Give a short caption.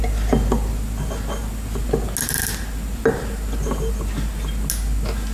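Small metal clicks from an outside micrometer being closed on hardened steel parallel bars to measure them.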